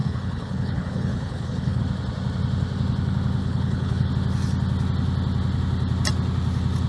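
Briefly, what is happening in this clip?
Boom truck's engine running steadily while its boom holds the light pole.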